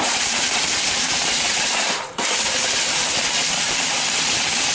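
Orpat 1600-watt steel-bushed commercial blender running at full speed, a loud steady whirring hiss as it grinds in its steel jar. The motor is cut for a moment just after the start and again about two seconds in, starting straight back up each time: pulsed grinding.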